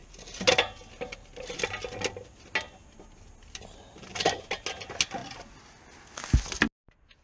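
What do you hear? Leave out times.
Hand ratchet clicking in short runs, with metal clinks and knocks, as the clutch pressure plate bolts are undone.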